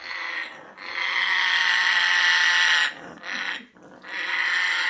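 African grey parrot giving a harsh, raspy growling screech three times: a short one at the start, a long loud one about a second in, and another near the end. It is the parrot's alarmed reaction to a dog wearing a sweater.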